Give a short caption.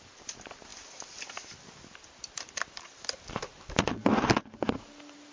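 Light clicks and rustles of handling.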